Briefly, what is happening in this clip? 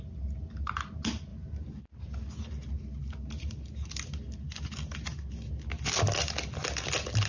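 Hands kneading and stretching slime: sticky crackling and many small popping clicks.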